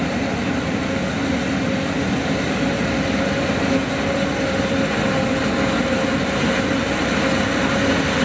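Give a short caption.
Heavy diesel machinery running steadily, with a constant engine hum.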